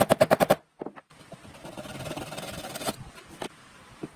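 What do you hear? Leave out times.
Wooden mallet tapping small wooden pegs into drilled holes in a wooden clock face.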